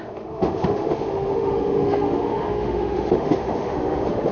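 Alpine mountain coaster cart rolling down its steel monorail track under gravity: a steady whirring hum from the wheels on the rail, growing louder about half a second in, with a few sharp clacks.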